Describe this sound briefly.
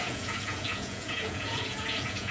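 Cauliflower florets frying in a pan of hot oil, a steady sizzle.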